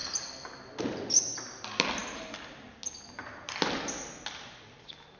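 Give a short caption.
Table tennis rally.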